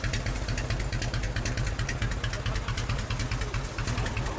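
Harley-Davidson V-twin idling through extra-long fishtail exhaust pipes, a steady, fast run of exhaust pulses.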